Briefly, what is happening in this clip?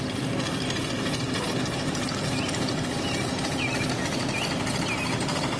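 Ride-on live steam Mikado locomotive (Nickel Plate Road 611) running past, with a rapid, steady beat of exhaust and running gear on the track.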